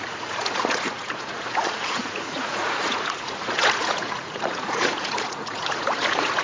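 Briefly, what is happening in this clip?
Rustling reeds and sloshing, splashing water as a camouflaged duck boat is moved and handled in flooded marsh grass. It is a continuous run of crackles and swishes.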